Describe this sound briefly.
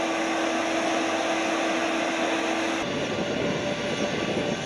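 Steady machinery hum from military vehicles and their on-board equipment: a held tone over a noisy running sound.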